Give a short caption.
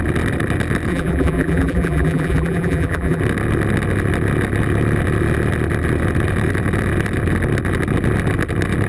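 Classic two-stroke scooter engine running steadily under way, heard from on board with road and wind noise.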